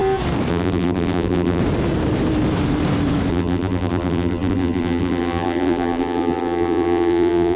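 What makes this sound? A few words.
motorcycle engine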